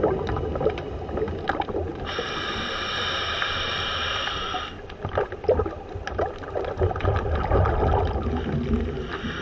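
Underwater sound picked up by a camera on the seabed: a steady low rumble with scattered sharp crackling clicks. Twice, about two seconds in and again near the end, a steady high hiss with a whistling tone comes in for a second or two and stops.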